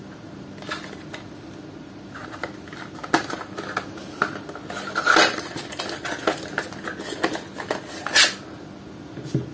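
A small paperboard box being handled and opened by hand: soft rustles and light clicks as the end flap is pried open, with one sharp snap about five seconds in and another rustling scrape about three seconds later as the contents are drawn out.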